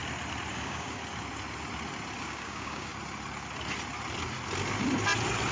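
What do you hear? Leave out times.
Tractor diesel engine running hard under heavy load as it pulls against a loaded trolley hard enough to lift its front wheels. It gets louder in steps.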